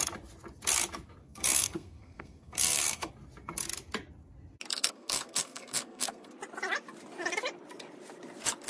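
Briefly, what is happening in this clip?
Hand socket ratchet on a long extension clicking as it backs out the upper engine mount bolts.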